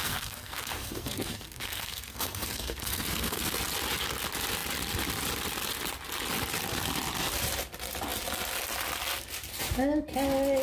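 Clear plastic bags of diamond-painting drills crinkling and rustling as they are handled, in uneven bursts, with a short hummed vocal sound about nine and a half seconds in.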